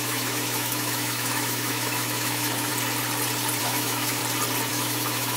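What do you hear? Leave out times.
Turtle tank's water filter running: a faint, steady hum with a soft wash of moving water.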